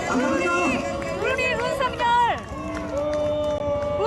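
An amplified voice shouting long, drawn-out calls through a public-address loudspeaker system, each syllable held for up to a second before falling away.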